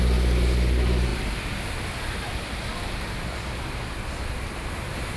Yangmei - rainy day
Standing on the roadside, In front of the beverage shop, Traffic Noise, Sony PCM D50 + Soundman OKM II